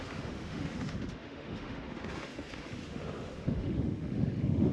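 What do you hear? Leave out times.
Transition Spire mountain bike ridden along a dirt trail, heard from a helmet-mounted camera: wind buffeting the microphone over tyre noise and a steady clatter of small knocks and rattles from the bike over rough ground.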